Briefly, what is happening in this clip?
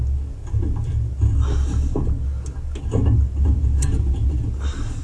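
Wind rumbling on the microphone, rising and falling unevenly, with a few brief hissy rustles.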